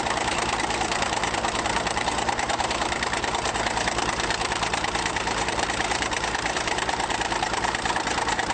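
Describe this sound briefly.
Old crawler bulldozer's engine running steadily under load while it pushes a stuck minivan through snow drifts.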